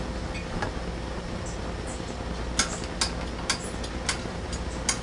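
Sharp, irregular clicks and taps of a racking cane being worked in a glass jug of mead to start a siphon: one click at the start, then a run of them about half a second apart from about three seconds in.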